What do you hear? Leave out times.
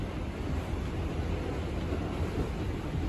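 R142 subway car running along the track, heard from inside the car: a steady, loud rumble of wheels on rail and running gear.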